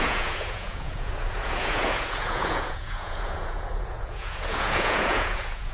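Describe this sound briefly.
Small waves breaking and washing up a sandy beach.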